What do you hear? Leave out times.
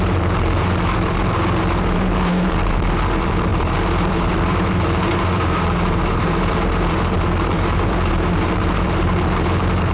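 A vehicle engine runs loud and steady, its pitch unchanging, while the vehicle plows snow.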